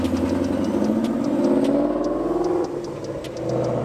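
ESS-supercharged Ford Mustang driving by and accelerating, its engine note rising, easing off for a moment about three seconds in, then rising again.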